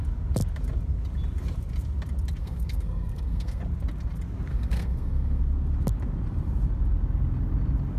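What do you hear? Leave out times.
Car driving, heard from inside the cabin: a steady low rumble of engine and road, with a few sharp clicks or rattles.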